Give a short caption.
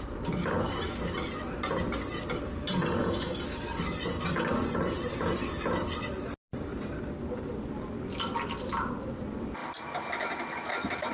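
Wire whisk stirring thick yogurt and cornstarch in a stainless steel pot, its metal wires scraping and clinking against the pot in quick, irregular strokes.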